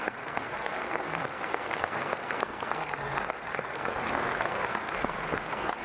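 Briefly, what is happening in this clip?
Concert hall audience applauding steadily, a dense clapping of many hands.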